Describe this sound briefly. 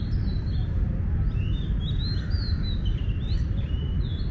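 Birds chirping in repeated bursts of quick, high twittering, over a steady low rumble.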